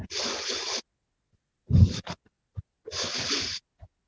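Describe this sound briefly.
A person breathing heavily close to a phone microphone while walking.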